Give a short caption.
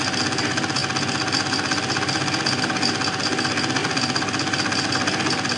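An 8 mm film projector running with a steady, rapid mechanical clatter.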